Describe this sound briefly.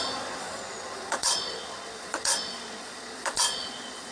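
Hammer tapping a metal punch on a 10 mm aluminium plate to mark hole centres for drilling.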